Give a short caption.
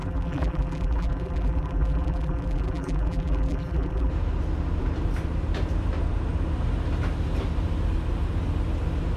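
Heavy diesel truck engine idling with a steady low hum. A few sharp clicks and clanks from a fuel nozzle and hose being handled sound through it.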